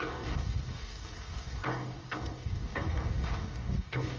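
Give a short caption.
Apples sizzling gently on a Blackstone steel flat-top griddle over medium-low heat.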